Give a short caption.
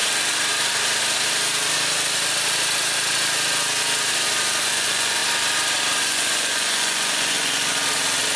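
Generac 4000XL portable generator engine running at low idle while its low-idle setting is adjusted by hand. The engine speed sinks and climbs again a couple of times, heard as its pitch dropping and rising.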